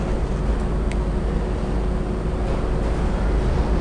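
A steady low rumbling noise with a faint hum over it.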